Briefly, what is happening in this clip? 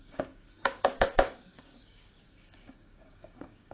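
Plastic blender motor base being handled and screwed back together on a tile floor.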